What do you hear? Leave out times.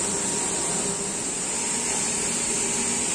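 Continuous induction bright annealing machine for stainless steel flexible hose running: a steady mechanical noise with a high hiss over a low hum, its tone shifting slightly a few times.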